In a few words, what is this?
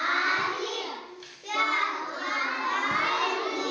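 children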